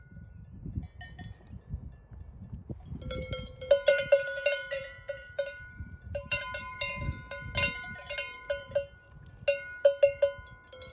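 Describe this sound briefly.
Cowbells on grazing cattle clanging irregularly in bursts of ringing metallic strokes.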